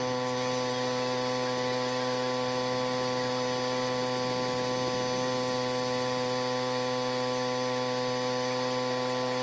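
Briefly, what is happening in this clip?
A steady electrical hum with a row of even overtones, unchanging in pitch and level.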